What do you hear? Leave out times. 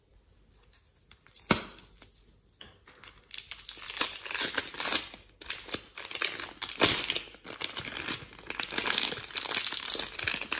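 Thin plastic bag crinkling and rustling in repeated bursts as a bag of clay is handled and emptied.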